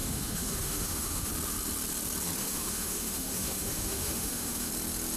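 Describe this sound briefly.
Briggs & Stratton single-cylinder four-stroke kart engine running near full throttle at racing speed, its pitch rising and falling as the revs climb and drop through the corners, with wind rushing past the open kart.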